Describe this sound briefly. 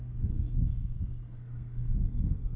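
Wind buffeting the microphone in uneven low rumbling gusts over a steady low hum.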